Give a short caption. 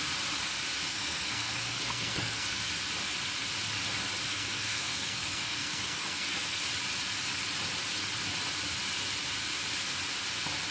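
Sliced squash and vegetable strips frying in a pan, a steady sizzle.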